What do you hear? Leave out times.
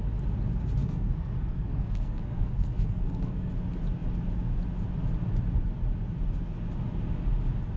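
A 2009 Jaguar XF 2.7 twin-turbo V6 diesel driving: steady engine and road rumble with faint scattered ticks.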